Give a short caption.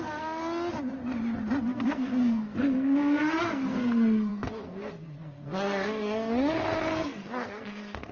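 A competition car's engine revving hard and lifting off again and again through the slalom course.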